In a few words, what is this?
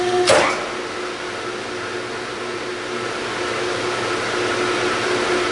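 spiral mixer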